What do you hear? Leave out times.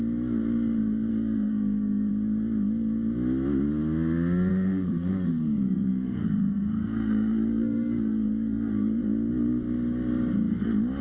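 Dirt bike engine being ridden in an off-road race, running at a fairly steady pitch.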